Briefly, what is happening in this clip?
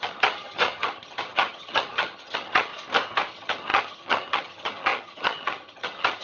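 Power loom with a dobby machine weaving at full speed: a steady, rapid rhythm of sharp clacks as each weft is picked across and beaten up.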